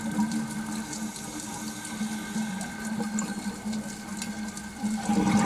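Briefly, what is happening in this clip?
A scuba diver breathing underwater through a regulator.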